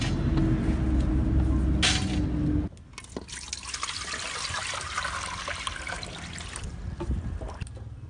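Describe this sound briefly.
A kitchen knife chopping a vegetable stem on a wooden chopping board, with scattered sharp knocks.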